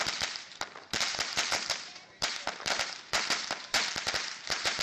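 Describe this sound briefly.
A long string of firecrackers, a 4,000-cracker roll, going off in a dense, rapid run of sharp bangs that comes in uneven surges.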